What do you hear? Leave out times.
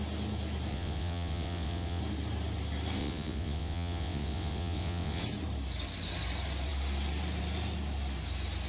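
1960 Chevrolet Impala's 348 big-block V8 running just after starting, steady and loud.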